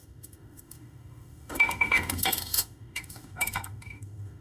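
Steel parts clinking as the spring-loaded loading/unloading control piston is fitted into the housing of a Yuken A70 variable piston pump: a quick cluster of small ringing metal clinks about two seconds in, then a few lighter single clinks.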